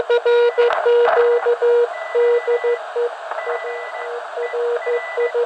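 Morse code (CW) signals on the 40-metre band heard through a uBITX HF transceiver's speaker: one strong, low-pitched station keying dots and dashes, with several weaker stations at higher pitches heard at the same time over band hiss. So many signals get through together because the receive filter is wide for CW.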